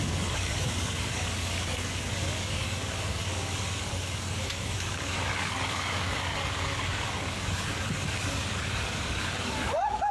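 A fire extinguisher hissing as it is sprayed into a burning pickup truck, over a steady low rumble. A voice shouts near the end.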